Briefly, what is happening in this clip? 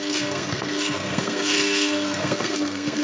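An electric power tool running at a steady speed with a constant hum, working wood.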